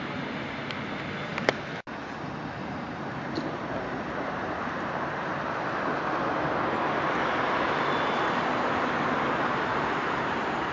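Street traffic and a tram rolling toward the stop, the noise swelling from about three and a half seconds in as it comes closer. A sharp click and a brief dropout about one and a half seconds in.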